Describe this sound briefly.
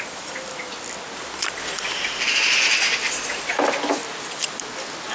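Phone microphone handling noise.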